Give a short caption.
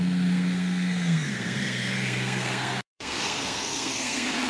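A fire truck's diesel engine pulling away under load, its pitch climbing and dropping back in steps as the automatic transmission shifts.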